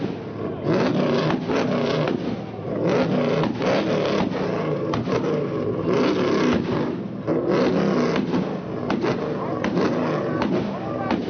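High-performance car engine held on a two-step launch rev limiter, its exhaust cracking and banging in irregular rapid pops over the droning engine.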